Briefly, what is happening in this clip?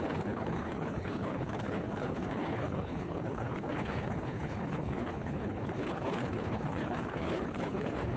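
Steady rush of wind on the microphone over the running noise of an express passenger train moving at speed, recorded with the phone held outside the coach.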